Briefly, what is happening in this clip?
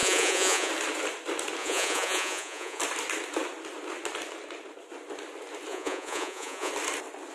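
Gift wrapping paper and foil crinkling, rustling and tearing as a gift box is unwrapped and opened, in quick irregular crackles.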